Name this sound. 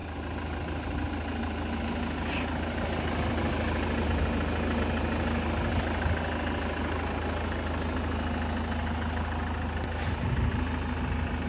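car engine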